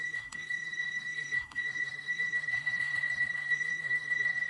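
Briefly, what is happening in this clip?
Continuity beeper of a Klein Tools MM720 multimeter sounding as the probe tips are tapped together, faster and faster, with the light clicks of the tips audible throughout.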